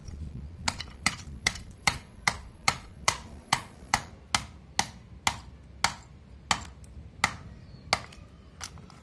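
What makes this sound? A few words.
clay pieces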